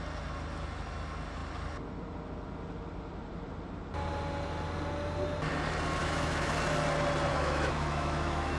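Heavy construction machinery running: a steady low diesel engine hum with thinner whining tones above it, in stretches that change abruptly in level every couple of seconds and are loudest in the second half.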